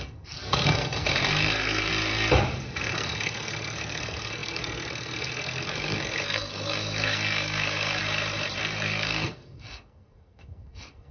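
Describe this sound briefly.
Power drill driving a screw into metal roofing.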